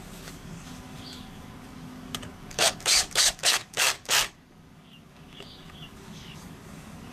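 A screw driven into the flywheel's mesh rotating screen with a powered screwdriver, in six short, loud bursts about a third of a second apart. Before them, quieter rubbing and handling of the screen with gloved hands.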